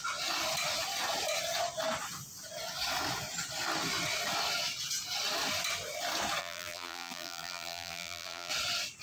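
Thin aluminium cladding sheet rattling and scraping as a ring of it is turned through a hand-cranked roller machine, with a few sharp metallic clicks.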